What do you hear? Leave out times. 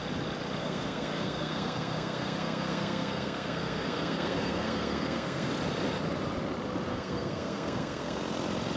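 Motorcycle engines running and revving.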